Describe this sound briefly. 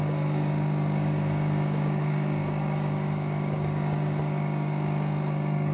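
Espresso machine pump running steadily while a shot is pulled, a low hum with higher overtones.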